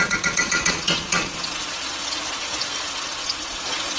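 A metal spoon tapped rapidly about ten times in a row, each tap ringing, knocking chili pepper paste off it. Underneath, meatballs and onions sizzle steadily in hot oil.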